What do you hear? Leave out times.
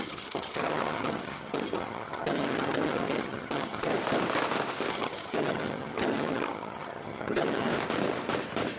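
Fireworks rockets bursting and crackling in a dense, unbroken run of bangs.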